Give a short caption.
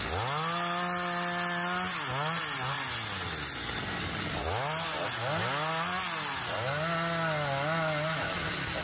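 Petrol chainsaw cutting African mahogany (xà cừ) wood. Its engine speed keeps rising and falling.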